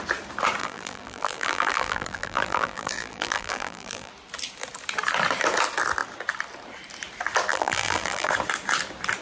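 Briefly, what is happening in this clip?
Patterned plastic wrapper being torn and crinkled off a Mini Brands surprise capsule ball, in bursts of crackling with short pauses between them.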